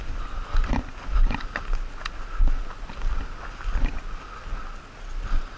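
Footsteps and brushing through heather and low scrub as a person walks, in irregular rustling strokes over a low rumble on the microphone.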